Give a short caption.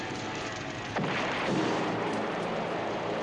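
Falling whistle of an incoming projectile, dropping steadily in pitch.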